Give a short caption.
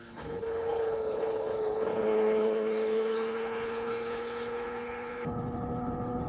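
Kawasaki ZX-10R inline-four engine pulling steadily at high revs under way, its note slowly rising in pitch as the bike gathers speed, with wind rushing over the microphone.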